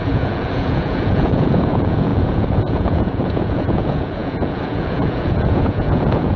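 Steady wind noise rushing and buffeting over the camera's microphone as a road bike rides at about 28 mph.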